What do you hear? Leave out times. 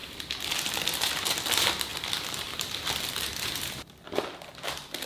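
Hands handling food and kitchen materials.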